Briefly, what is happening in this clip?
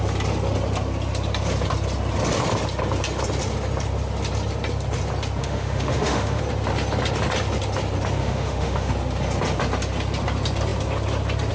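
Same Deutz-Fahr 55 hp tractor's diesel engine running steadily under load while its rear-mounted rotary tiller churns through soil and weeds, with scattered knocks and clatter from the tiller.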